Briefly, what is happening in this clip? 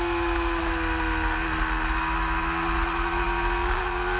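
Race motorcycle engine at speed heard from on board.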